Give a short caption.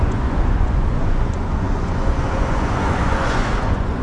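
City street traffic in rain: a steady low rumble of vehicles over the hiss of rain and wet roads, with passing vehicles swelling louder a couple of times.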